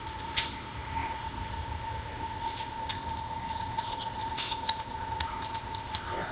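Light metallic clinks and jingles of a chain leash being handled at a dog's collar, scattered through, with a sharper clink about half a second in. A faint steady hum runs underneath.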